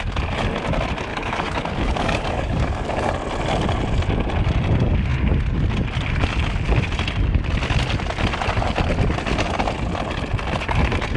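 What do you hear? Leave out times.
Mountain bike riding down rocky dirt singletrack: wind buffeting the microphone over tyre noise and the clatter of the bike over rocks and roots.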